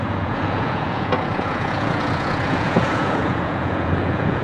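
Steady motorway traffic noise, a continuous rush of tyres and engines from passing vehicles, with a couple of faint clicks.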